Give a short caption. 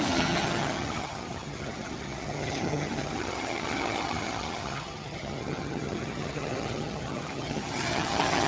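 Sea waves surging and breaking on the shore, in swells that rise and fall.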